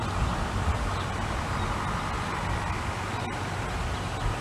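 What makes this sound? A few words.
ambient noise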